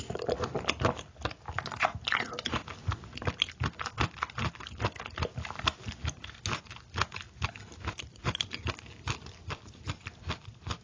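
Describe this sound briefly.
Close-miked eating sounds: a person biting and chewing crunchy seafood, with quick, irregular crisp crunches packed closely throughout.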